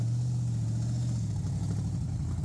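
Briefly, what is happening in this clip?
A first-generation Chevrolet Camaro's engine idling with a deep, choppy rumble.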